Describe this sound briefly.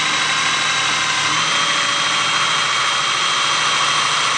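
Cordless drill with a step bit cutting a half-inch hole through a plastic storage pocket.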